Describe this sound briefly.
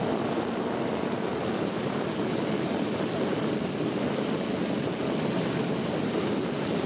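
Helicopter in flight, heard from aboard: a steady engine and rotor noise with a constant hum that does not change.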